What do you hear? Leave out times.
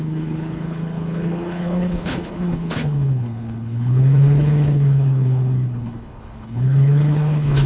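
A car engine revving.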